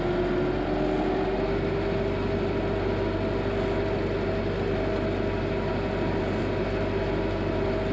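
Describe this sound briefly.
Kubota M6060 tractor's four-cylinder diesel engine working a front snow blade.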